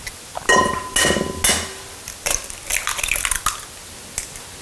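Eggs tapped sharply against the rim of a glass mixing bowl a few times, the glass ringing briefly after the taps, then the shell crackling as it is pulled apart over the bowl.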